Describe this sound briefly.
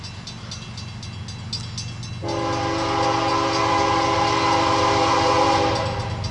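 BNSF diesel locomotives' air horn sounding repeated blasts as an intermodal piggyback train approaches and passes.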